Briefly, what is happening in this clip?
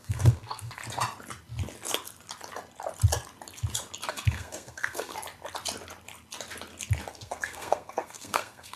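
A pit bull chewing raw meat and bone close to the microphone: irregular wet smacking and crunching of bone, with occasional low thumps.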